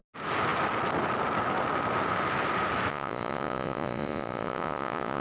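Auto-rickshaw running along the road, heard from inside the cab: steady engine drone and wind rush on the microphone. A high pitched tone with overtones rides over it for about two seconds past the middle.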